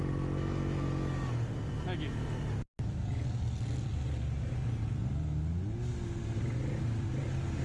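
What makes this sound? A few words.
ATV engine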